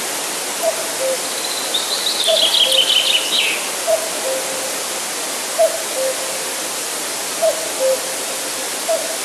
cuckoo
Recorded on Zoom H4n.
кукушка, в районе реки Лая.